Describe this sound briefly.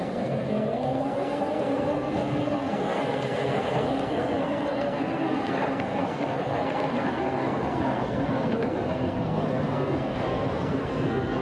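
Racing jet ski engines running at high revs, heard from shore, their pitch rising and falling as the machines accelerate and turn.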